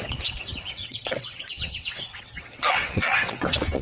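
A dog barking, two short barks close together about three seconds in, with faint high chirping before them.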